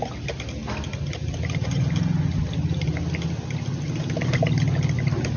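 Water sloshing and trickling as soluble antibiotic powder is mixed into a plastic chicken waterer to dissolve, with scattered small clicks over a steady low hum.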